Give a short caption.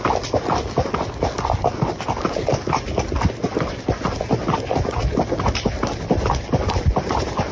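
Horse's hooves striking a gravel trail under a rider, a steady run of hoofbeats with a gritty crunch.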